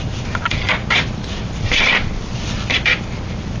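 Fabric rustling and rubbing in short strokes as a strip of fabric loops is pulled and pushed along a needle and thread to gather it, the loudest stroke about two seconds in.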